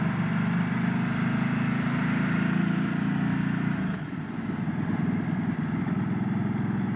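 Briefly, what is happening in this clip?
Motorcycle engine running steadily while riding.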